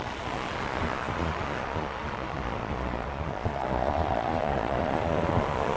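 Jet airliner engine rumble on approach, with wind buffeting the microphone.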